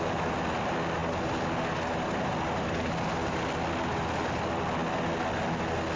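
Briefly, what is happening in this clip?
Sikorsky S-92 helicopter turning its rotors on the ground, with a loud, steady running sound from its twin turboshaft engines and main rotor.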